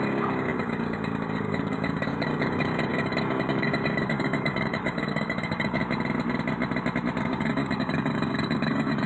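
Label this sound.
helicopter engine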